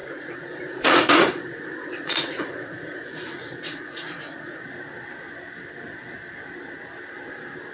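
Kitchen clatter from a vinegar bottle and cooking pot: two sharp knocks close together about half a second in, then a lighter click a second later. After that only a faint steady background noise remains.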